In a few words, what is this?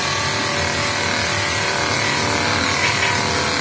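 grooming tool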